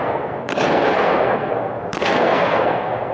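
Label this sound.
firework cake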